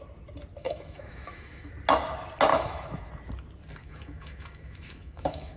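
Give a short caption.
A tin can of red kidney beans being emptied into a dish.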